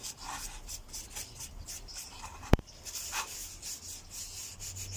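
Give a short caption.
Paper towel rubbing and wiping over resin-cast burl wood knife handle scales, in short irregular strokes.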